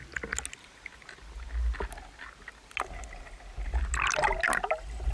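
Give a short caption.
Water gurgling and bubbling in irregular surges as a freediver swims underwater, with scattered sharp clicks and knocks.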